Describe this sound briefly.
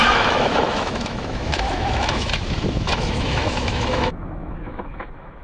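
Wind buffeting the microphone of a camera on an electric mountain bike riding fast down a dirt trail, with tyres rolling over the dirt and the bike clattering over bumps.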